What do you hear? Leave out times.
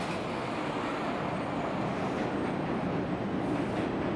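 Steady rumble of city street traffic, with passing cars and trucks blending into one continuous noise.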